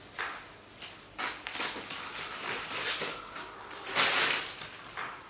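Rustling and scuffing as a baby monkey scrambles off a lap and scampers across a foam play mat. A louder, hissing scrape comes about four seconds in.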